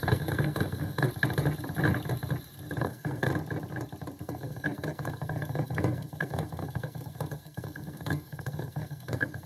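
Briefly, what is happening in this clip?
A Chinese dwarf hamster running in a plastic exercise wheel. The wheel spins with a continuous fast rattle and a low rumble, under a thin steady high tone.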